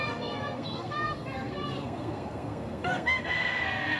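A rooster crowing twice: a first crow of short rising-and-falling notes, then a second starting about three seconds in, ending in a long held note that drops away at the close. A steady background rush runs underneath.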